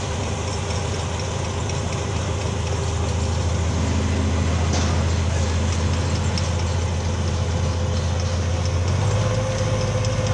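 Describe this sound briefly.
Motor grader's diesel engine running steadily as the blade levels dirt.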